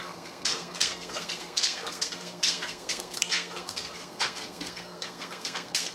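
A person drinking iced tea from a plastic bottle and tasting it: a string of short, irregular wet mouth clicks from gulps, swallows and lip-smacks, over a low steady hum.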